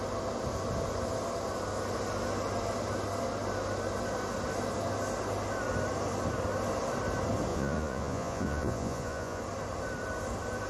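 Heavy construction machinery running steadily, with one sharp clank right at the start and a faint high warbling whine repeating over the engine noise.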